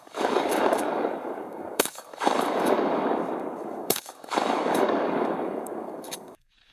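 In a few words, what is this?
shotgun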